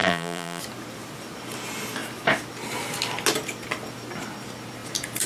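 Sharp clicks and light taps from hands fitting a small FPV video transmitter into a quadcopter frame. Two louder clicks, one just after the start and one about two and a half seconds in, with fainter ticks after.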